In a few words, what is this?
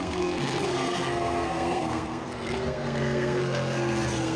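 race car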